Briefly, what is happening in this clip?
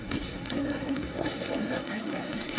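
A black umbrella being opened and handled.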